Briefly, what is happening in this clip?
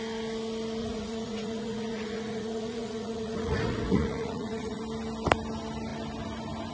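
Steady electrical hum of an idle, powered-up Doosan Puma 2500 XLY CNC lathe.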